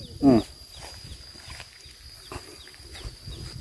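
A man's short closed-mouth 'mm' about half a second in. Then quiet outdoor ambience with faint repeated short high chirps and a steady thin high whine over a low rumble.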